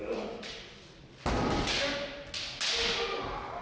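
Two loud, drawn-out kiai shouts from armoured naginata and kendo practitioners squaring off at the start of a bout. The first comes about one and a half seconds in with a heavy thud, and the second follows about a second and a half later.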